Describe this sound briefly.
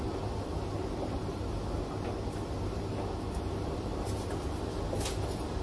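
Hoover dryer running on its drying cycle: a steady drum-motor and fan noise with occasional light clicks.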